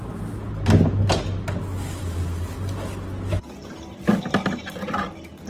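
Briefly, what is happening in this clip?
Plastic bag of red peppers rustled and handled over a steady low hum, with a few knocks as peppers are set down.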